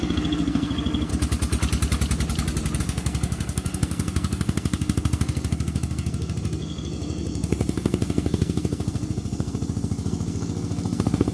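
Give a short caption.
Single-cylinder diesel engine of an i-taen, a Thai homemade farm vehicle, chugging steadily with a fast, even putt-putt as it drives along.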